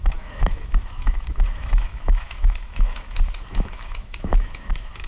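Running footsteps on a dirt path, heard from the runner's own camera as a steady jolting thump about three strides a second, with sharp knocks and rattles of carried gear on each step.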